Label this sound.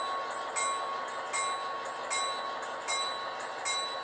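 model locomotive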